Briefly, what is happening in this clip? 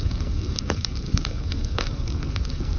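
Wood fire crackling: irregular sharp pops and snaps over a steady low rumble.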